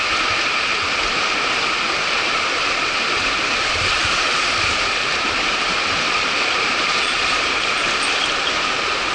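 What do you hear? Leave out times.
Mountain headwater stream running over rocks and small riffles, a steady rush of water swollen with snowmelt.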